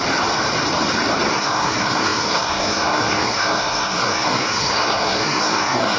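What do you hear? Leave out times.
Masten XA-0.1B-750 rocket engine, with a new aluminum thrust chamber, firing continuously in a loud, even rush of noise as the vehicle hovers and settles onto the pad.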